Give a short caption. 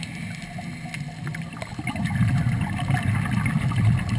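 Muffled underwater sound through a GoPro housing: scuba-style regulator breathing from a Third Lung surface-supplied air hose.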